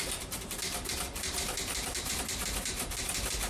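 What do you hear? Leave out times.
Typing on a keyboard close to the microphone: rapid runs of keystroke clicks, broken by a few brief pauses.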